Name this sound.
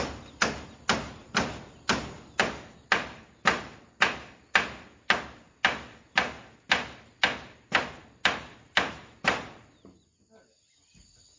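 hammer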